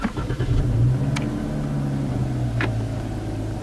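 Dodge Challenger SXT's 3.6-litre V6 started by push button, heard from inside the cabin: a brief crank, the revs flaring up about a second in, then settling to a steady idle. Two faint clicks are heard during it.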